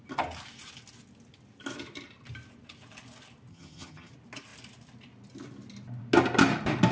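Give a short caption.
Dried stale bread breaking and crumbling by hand, in irregular bursts of crackling and crunching, with pieces falling onto a metal tray.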